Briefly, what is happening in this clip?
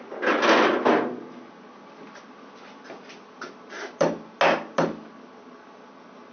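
Sharp metal knocks and taps on a milling-machine vise and metal workpiece as the stock is set against the stop block and clamped.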